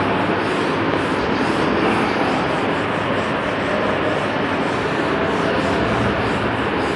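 A chalkboard duster rubbing chalk off a blackboard: a steady scrubbing noise with no separate strokes standing out.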